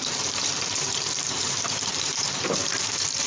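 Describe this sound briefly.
Chopped onion sizzling in hot oil in a non-stick pan, the crackle growing steadily louder as it heats.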